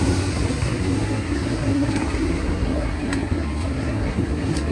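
Steady low rumble of motor vehicles with a constant low hum running underneath, like an idling engine.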